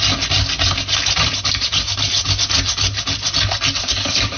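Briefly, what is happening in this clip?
Stiff plastic brush scrubbing the shells of blue swimmer crabs in a stainless steel bowl of water.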